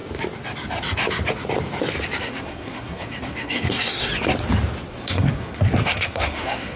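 Papillon dog panting softly, with a scatter of sharp clicks and taps in the second half.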